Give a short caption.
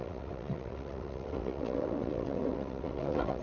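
Nankai 30000 series electric train running, heard from inside the front of the train: a steady rumble of wheels on rail with irregular clacks as the wheels cross rail joints.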